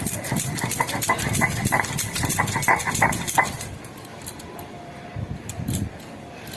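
Wet spice paste being worked on a sil-nora, a flat grinding stone with a stone roller: a quick run of clicks and scrapes of stone and fingers that thins out about four seconds in.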